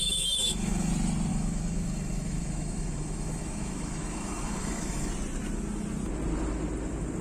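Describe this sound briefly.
Car driving, heard from inside the cabin as a steady low road and engine rumble.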